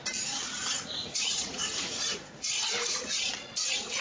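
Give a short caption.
Stainless steel bowls and pots clattering and scraping in a string of short bursts.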